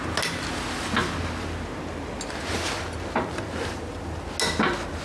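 About five sharp metallic clicks as circlip pliers work a steel circlip into its groove in the front steering knuckle, seating the rear retaining ring behind a freshly pressed-in wheel bearing; the loudest clicks come near the end.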